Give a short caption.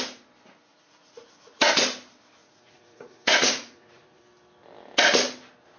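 Pneumatic nail gun firing fasteners into the plywood seat bottom of a wooden chair.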